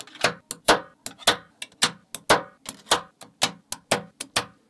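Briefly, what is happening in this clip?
Small neodymium magnet balls clicking as they snap together and onto the ball structure.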